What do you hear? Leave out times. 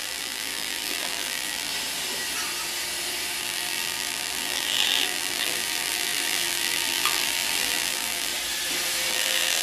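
Roomba robot vacuum running on a tile floor: a steady whirring hiss from its vacuum motor and brushes.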